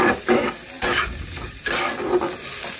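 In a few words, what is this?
spatula stirring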